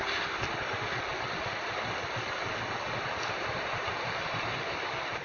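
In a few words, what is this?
river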